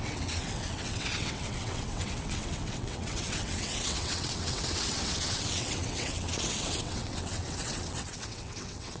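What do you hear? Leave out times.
Five-week-old doodle puppies scampering through dry fallen leaves, a steady crunchy rustling.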